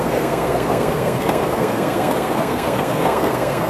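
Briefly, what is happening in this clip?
Shallow mountain creek running over rocks, a steady rushing of water.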